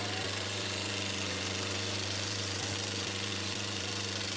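Sonalika DI 750 III Sikander tractor's diesel engine running steadily under heavy load as it drags a disc harrow weighted with sacks through the soil.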